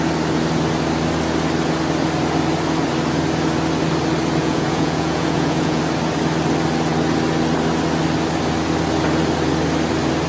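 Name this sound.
cooking pot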